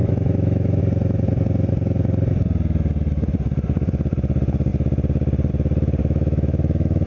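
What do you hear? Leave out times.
Kawasaki Ninja 650R's parallel-twin engine running at a steady, light cruise, heard from the rider's seat.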